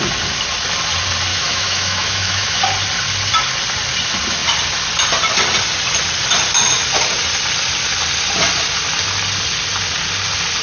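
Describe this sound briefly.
Starch-coated crab pieces frying in hot oil in a nonstick pan: a steady sizzle. Scattered sharp taps and clicks break in now and then.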